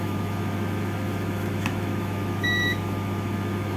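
Multimeter continuity buzzer giving one short, high beep about two and a half seconds in, as the probes test a desoldered diode. A light click comes just before it, over a steady low hum.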